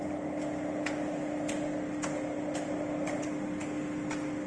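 A steady machine hum holding one pitch, with faint, irregular clicks about every half second to second.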